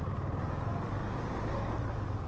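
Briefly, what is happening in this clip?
Motorcycle engine running steadily at low revs as the bike rolls off at a slow pace.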